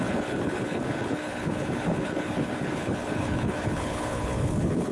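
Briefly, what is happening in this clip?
Small outboard motor driving an open boat at steady speed, with wind buffeting the microphone now and then.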